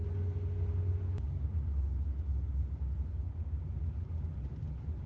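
Hillman Super Minx four-cylinder car on the move, heard from inside the cabin: a steady low rumble of engine and road noise. About a second in there is a sharp click, a faint steady whine stops, and the rumble changes slightly.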